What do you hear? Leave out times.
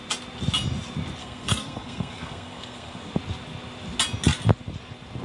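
A hand mixing rice on a stainless steel plate: scattered sharp clinks of rings and bangles against the steel and soft knocks of fingers on the plate.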